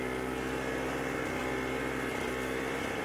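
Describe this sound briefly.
AS-Motor AS63 high-grass mower's engine running at high speed while cutting dense weeds.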